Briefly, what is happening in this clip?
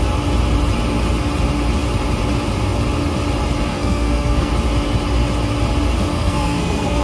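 Trane RTAA air-cooled chiller's screw compressor running, a steady drone with a hum of several steady tones. The compressor is staying loaded when it should be backing off at set point, the sign of an unloader slide valve stuck so the chiller cannot unload.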